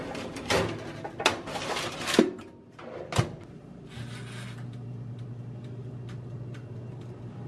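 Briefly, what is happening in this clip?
A Cuisinart air fryer toaster oven being handled.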